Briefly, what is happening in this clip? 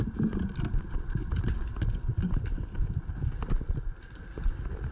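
Underwater sound picked up by a camera in its waterproof housing while the diver swims: a low rushing rumble of water moving past the housing, scattered sharp clicks and a faint steady high whine.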